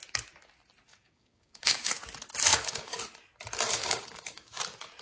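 Foil wrapper of a hockey card pack being torn open and crinkled, a dense run of sharp crackling that starts about two seconds in after a near-quiet start.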